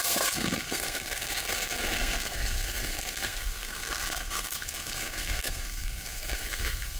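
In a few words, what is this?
frying food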